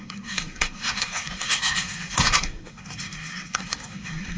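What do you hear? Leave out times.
Small scrapes and taps of fingers and tools on a MacBook Pro's aluminium lower case as it is pried loose.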